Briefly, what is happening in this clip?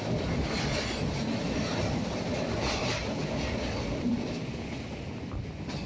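Passenger train running along the track, heard from aboard: a steady rumble and rush of wheels on rails.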